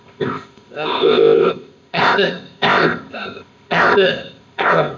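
A person coughing repeatedly: about seven short, sudden coughs, with one longer, drawn-out one about a second in.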